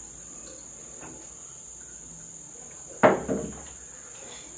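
Steady, high-pitched chirring of crickets, with a brief voice sound about three seconds in.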